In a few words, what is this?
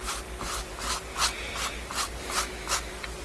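paintbrush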